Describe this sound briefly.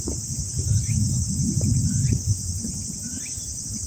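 Steady high-pitched chorus of summer insects over low outdoor rumble.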